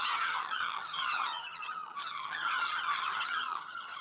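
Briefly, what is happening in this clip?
A flock of gulls calling, many birds at once, their short cries overlapping with no break.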